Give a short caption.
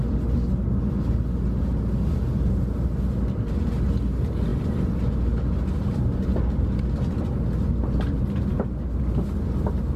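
Steady low rumble inside a Shinkansen bullet-train car standing at the platform, with a few short clicks late on as the train starts to move off.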